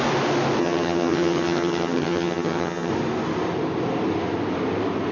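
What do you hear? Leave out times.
A pack of IMCA Northern Sportmod dirt-track race cars running at racing speed, their V8 engines blending into one steady sound.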